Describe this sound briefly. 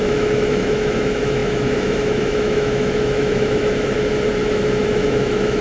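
A small fan motor runs with a steady hum and a constant mid-pitched tone. Any scraping of the paste is not heard above it.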